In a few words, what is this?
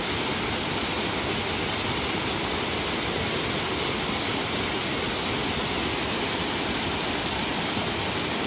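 waterfall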